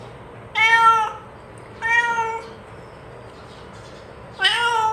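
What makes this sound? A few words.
cat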